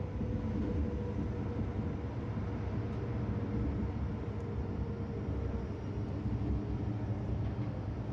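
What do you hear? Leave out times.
Inside an MTR M-Train electric multiple-unit car running on the line: a steady rumble of wheels on rail, with a hum of several low, even tones from the traction equipment.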